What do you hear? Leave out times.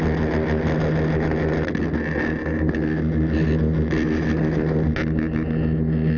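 Powered paraglider's engine and propeller running steadily in flight.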